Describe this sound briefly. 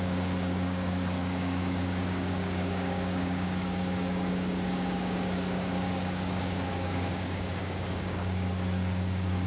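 Turbocharged Perkins diesel engine of a 145 kVA generator set running steadily just after start-up, a loud, even low hum.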